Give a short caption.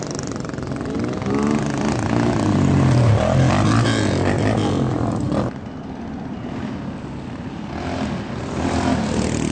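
Small mini bike engines running and revving, the pitch rising and falling repeatedly.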